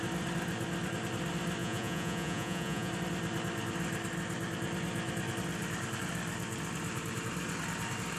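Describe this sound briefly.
1975 Arctic Cat Cheetah snowmobile's two-stroke engine, with a rebuilt Walbro WF-8 carburetor, running steadily at idle.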